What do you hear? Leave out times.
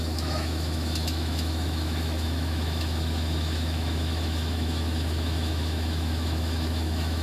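Engine of a truck-mounted borewell drilling rig running steadily under load while the bore is flushed, water and cuttings gushing out.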